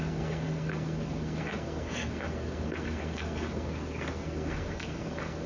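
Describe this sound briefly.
A person eating seafood papaya salad at close range: chewing and biting, with frequent small crunching clicks.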